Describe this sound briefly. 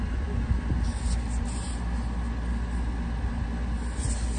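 Handling noise of a book and its cover: intermittent rustling and light scraping over a steady low hum.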